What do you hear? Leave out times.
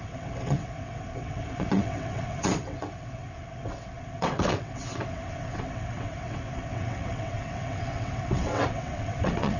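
Scissors snipping fabric and loose threads, with scattered short clicks and knocks of pieces and tools handled on a tabletop, over a faint steady hum.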